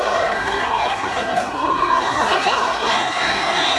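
A large crowd talking and shouting over one another, with some cheering.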